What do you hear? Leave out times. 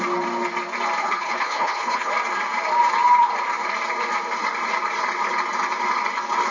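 Audience applauding steadily as a stage show ends, with a few faint voices in the crowd.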